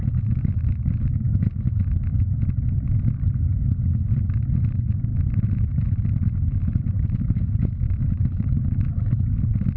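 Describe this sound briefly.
Ride noise from a bike rolling down a gravel track: a steady low rumble of wind buffeting the camera's microphone and tyres running over loose stones, with frequent small rattles and knocks from the bumps.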